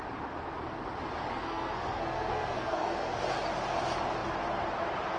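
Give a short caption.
Steady rumbling noise with a hiss, even in level throughout and without breaks.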